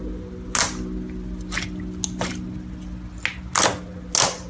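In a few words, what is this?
slime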